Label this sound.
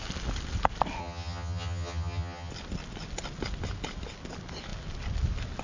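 campfire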